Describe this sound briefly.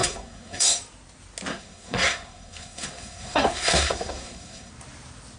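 Metal tools and scooter parts clinking and knocking on a workshop floor as the rear wheel is handled.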